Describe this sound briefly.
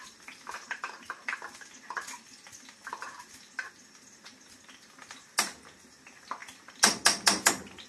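Ginger and garlic crackling lightly as they fry in hot oil in a wok, with sharp metal clinks of utensils against pots.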